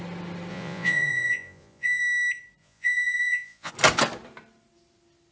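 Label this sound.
microwave oven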